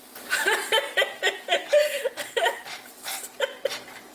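A woman laughing, a string of short giggles that starts about half a second in.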